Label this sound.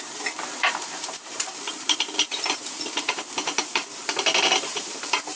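frying onion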